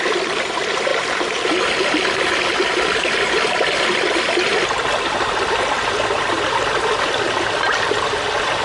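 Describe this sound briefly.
Shallow forest stream trickling over rocks, a steady babble of running water.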